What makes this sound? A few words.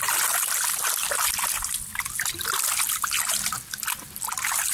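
wading water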